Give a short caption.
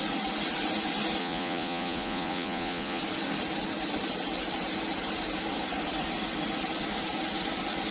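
Gravity-feed spray gun hissing steadily with compressed air as it lays chameleon base coat on a panel, with a steady hum beneath.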